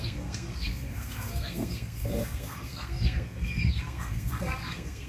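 Birds chirping: short high calls, each falling in pitch, repeated several times a second, over a low rumble.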